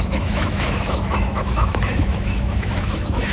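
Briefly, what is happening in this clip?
Labrador puppies panting after an hour of play.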